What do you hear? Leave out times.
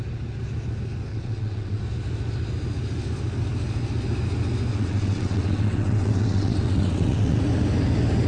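Two GE C36-7i diesel-electric locomotives with V16 diesel engines pulling a freight train away under power.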